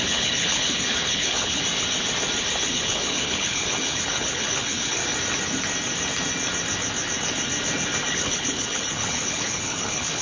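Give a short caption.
Märklin H0 model freight train running on its track: a steady high-pitched whine over a rolling rattle of the wagon wheels, with the BR 194 locomotive's ESU sound module.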